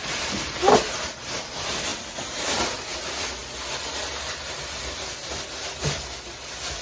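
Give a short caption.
Rustling and handling noises, with scattered knocks and rubs, as items and plastic bags are packed into a cardboard box.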